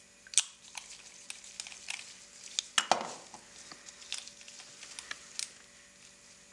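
Glass nail polish bottles and their brush caps being handled: a string of small clicks and knocks, with one louder clink about two and a half seconds in that rings briefly.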